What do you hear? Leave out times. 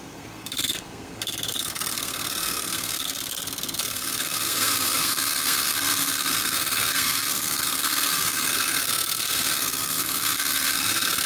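Bowl gouge taking a shearing cut on a natural-edge pear bowl spinning on a wood lathe: a steady hiss of the tool peeling off shavings.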